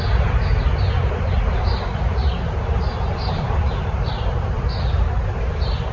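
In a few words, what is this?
bird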